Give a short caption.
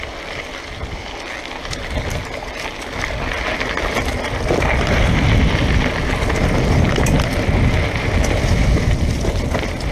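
Mountain bike rolling down a rough dirt-and-gravel trail: tyres crunching over loose ground and the bike rattling and knocking over bumps.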